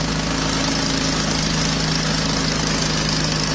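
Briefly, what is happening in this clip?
Troy-Bilt Storm 2410 snow blower's single-cylinder engine being cold-started.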